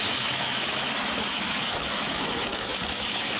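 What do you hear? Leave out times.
Steady, fairly high-pitched running noise of an HO scale model train rolling along its track, wheels on rail and drive motor heard close up from a camera riding aboard the train.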